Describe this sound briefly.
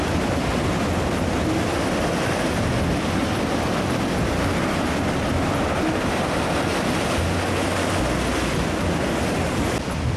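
Ocean surf breaking and washing over a rocky shore: a loud, steady rush of waves.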